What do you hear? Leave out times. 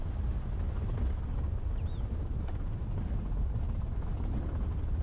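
A car driving along a wet road: a steady low rumble of engine and tyres, with wind buffeting the microphone.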